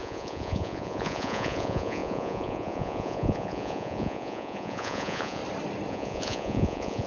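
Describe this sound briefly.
Wind buffeting the microphone over choppy river water lapping against the bank, with a few sudden low thumps from gusts or waves. Any sound of the distant train on the bridge is lost under the wind.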